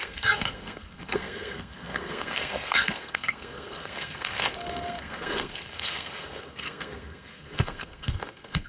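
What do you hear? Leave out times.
Gloved hands digging out soil and loose stones beneath a rock, with many small sharp clicks and knocks as stones strike one another.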